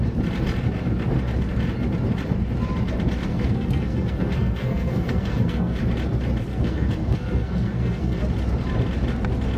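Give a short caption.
Passenger train rolling along the track, heard from aboard the coach: a steady low rumble of wheels on rails that holds level throughout.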